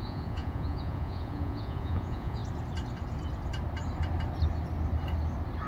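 Small wood fire burning in a homemade tin-can gasifier stove, faint scattered crackles over a low steady rumble.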